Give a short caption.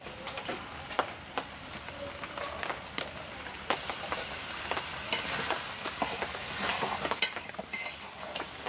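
A metal spatula stirring and scraping greens in a metal pan, with repeated scrapes and clicks over a steady sizzle of the cooking food.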